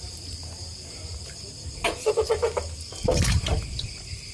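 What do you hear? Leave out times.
Water splashing and sloshing in a plastic tub as hands grab and lift large frogs, with irregular splashes and drips.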